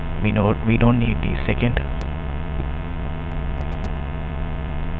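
Steady electrical mains hum with many even overtones in the recording, with a few words of speech in the first two seconds and a few faint ticks later.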